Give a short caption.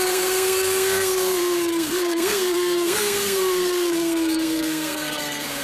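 Inline-four 600cc sport-bike engines racing at high revs, heard from on board: a Honda CBR600F.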